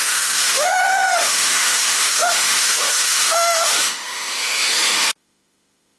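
Angle grinder grinding into the steel body of a Dodge Ram 1500 near the wheel arch, a loud steady hiss of disc on metal. The motor's whine rises and falls a few times as it is pressed on the metal. The sound dips about three and a half seconds in, then stops abruptly about five seconds in.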